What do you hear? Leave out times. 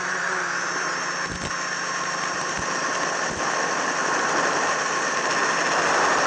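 The electric motor of a radio-controlled model running under throttle, picked up by its onboard camera.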